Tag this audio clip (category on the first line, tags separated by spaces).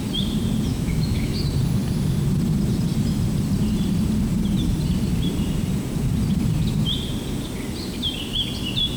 Soundscapes > Nature
phenological-recording sound-installation